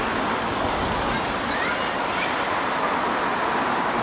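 Steady city traffic noise: a continuous broad rush of passing road vehicles with no single engine standing out.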